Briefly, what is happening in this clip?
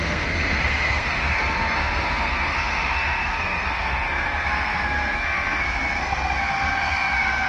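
Jet aircraft engines whining over a low rumble.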